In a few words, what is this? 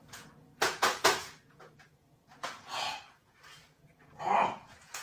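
man yelling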